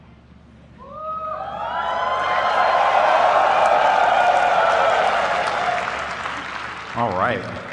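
Large auditorium audience applauding and cheering, with a few whoops. It starts about half a second in, swells, then dies away near the end.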